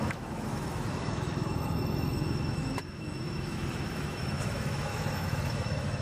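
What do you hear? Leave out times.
Road traffic noise: a steady low rumble and hiss.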